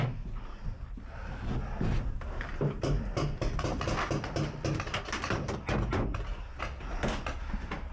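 Irregular knocks and thuds, several a second, as boots and gear bump the boards of a wooden bunker, over a steady low rumble.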